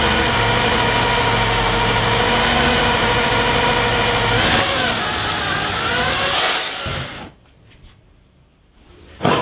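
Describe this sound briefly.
Bosch GBH 24VRE cordless rotary hammer drill boring into a concrete block.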